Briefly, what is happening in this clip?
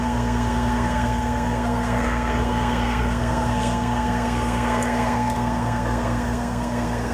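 Handheld garment steamer running while steaming a hanging blouse: a steady electric hum with a faint hiss of steam and a few light ticks from the fabric being handled.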